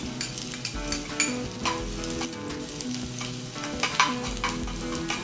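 Minced garlic sizzling in hot cooking oil in a frying pan, with a metal spoon scraping and tapping against the pan as it is stirred.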